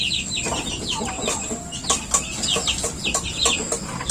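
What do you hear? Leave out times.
Chickens clucking, with runs of quick high chirps and scattered sharp clicks.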